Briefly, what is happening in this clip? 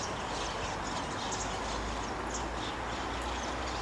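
Steady outdoor background hum with scattered short, high chirps or ticks.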